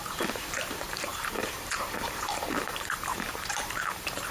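A person crunching and chewing a mouthful of chili lime butter toffee peanuts, with short, irregular crunches about three a second.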